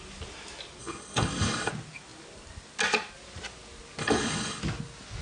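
Hands working over a head and neck in a massage: rubbing and slapping on skin and hair in short separate strokes, with a sharp double smack about three seconds in, the loudest sound.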